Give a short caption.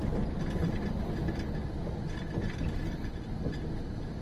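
Steady rumble of a moving vehicle's engine and tyres on the road, heard from inside its cab, with a few faint clicks.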